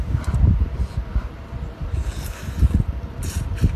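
Cooked hairy crab being cracked and pulled apart by hand: several short crunching crackles of shell and a sharp snap near the end, over irregular low rumbling bumps.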